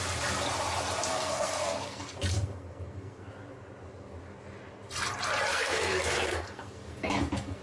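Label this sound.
water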